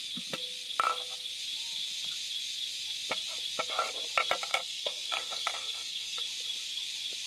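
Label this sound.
insects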